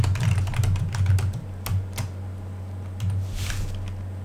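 Typing on a computer keyboard: a quick run of key clicks in the first couple of seconds, then a few scattered keystrokes, over a steady low hum.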